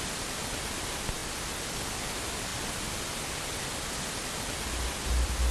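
Television/VHS static hiss: loud, even noise with no tone in it, as from a set with no signal. Heavy low thumps come in during the last second.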